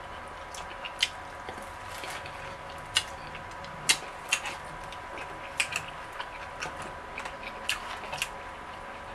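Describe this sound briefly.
Eating sounds: a black plastic fork clicking and scraping in a foam takeout container, with soft chewing.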